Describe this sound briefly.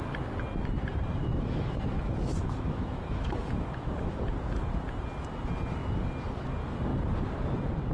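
Steady low rumble of wind and distant city traffic on an action camera's microphone high up in the open.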